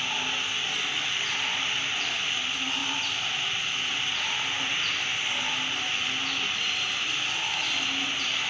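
Outdoor ambience of insects droning steadily at a high pitch, with faint short chirps repeating about once a second.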